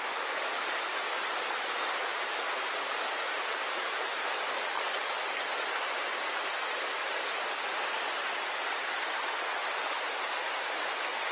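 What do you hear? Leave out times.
Steady rush of shallow stream water running over rocks and a small weir.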